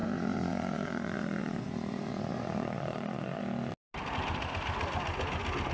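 A motorcycle engine running at a steady pitch. After a cut about three and a half seconds in, a Ducati 999's L-twin idles with an uneven, lumpy low beat.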